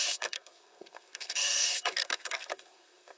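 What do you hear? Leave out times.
Cordless drill (red Milwaukee) boring pocket holes in pine boards through a pocket-hole jig.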